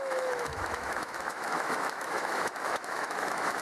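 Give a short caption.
A concert-hall audience applauding steadily, many hands clapping at once.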